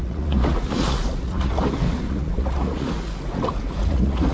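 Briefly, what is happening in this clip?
Wind on the microphone and water lapping against the hull of a small boat on open water.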